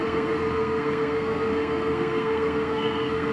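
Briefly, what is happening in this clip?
Tractor engine running steadily at constant revs with a strong, unchanging whine.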